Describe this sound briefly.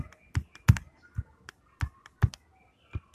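A stylus clicking and tapping on a tablet's screen during handwriting: irregular, short, sharp clicks, faint overall.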